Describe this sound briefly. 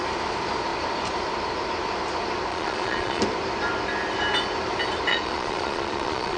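Steady hum of heavy rescue machinery with a faint held tone, broken by a few sharp metallic clanks and brief high squeaks as crane cables work on a wrecked railcar.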